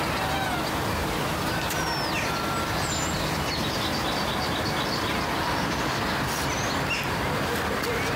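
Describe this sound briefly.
Birds chirping and calling, many short rising and falling notes scattered throughout, over a steady background hiss of outdoor ambience.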